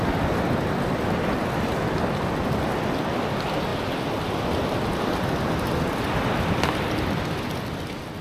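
Ocean surf washing steadily, fading out near the end.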